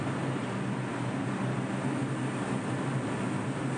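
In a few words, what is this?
subway train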